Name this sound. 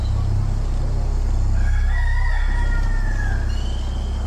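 rooster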